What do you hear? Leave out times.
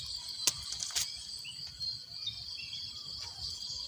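Crickets trilling steadily in a chorus.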